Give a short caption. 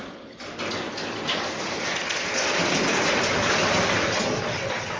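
Steel frame building with roof purlins collapsing. First a few scattered creaks and snaps.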